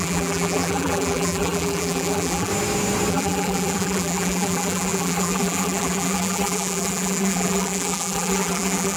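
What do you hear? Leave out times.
Gerber Sabre 408 CNC router planing its spoilboard: the spindle runs with a steady high whine over the rushing of the dust collector as the surfacing cutter passes over the board.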